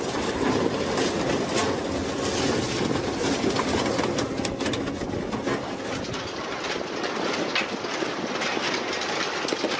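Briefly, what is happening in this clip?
Industrial shredder's toothed shafts tearing through a van's sheet-metal body, a steady grinding crunch of metal broken by many sharp cracks and snaps.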